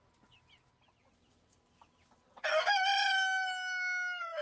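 A rooster crowing once, loud: one long call that starts suddenly just past halfway, holds for about two seconds and drops in pitch as it ends.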